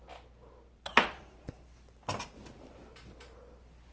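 A few small clicks and taps of tools and materials handled on a fly-tying bench, the loudest about a second in and a short cluster just past two seconds.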